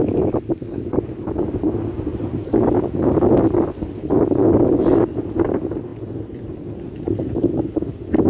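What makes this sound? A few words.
wind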